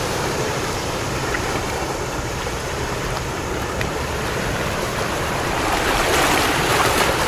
萊萊地質區, Gongliao District - Rocks and waves
Rocks and waves
Zoom H6 MS+ Rode NT4